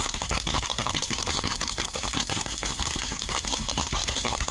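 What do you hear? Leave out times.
Small electric motor of a homemade mini juice blender running steadily, with a fast rattling clatter as it churns the frothy juice in its cup.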